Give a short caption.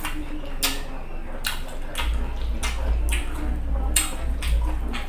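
Close-up eating sounds of a person chewing fried chicken and rice.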